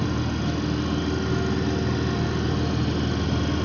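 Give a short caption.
Clausing Startrite V900H vertical bandsaw running with a steady mechanical hum from its 3 hp drive and blade wheels, while its variable blade speed is being adjusted.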